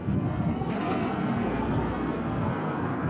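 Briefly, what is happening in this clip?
A bus running, with steady engine and road noise.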